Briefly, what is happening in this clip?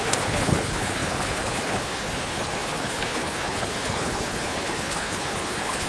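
Sea water sloshing at the surface, with wind on the microphone.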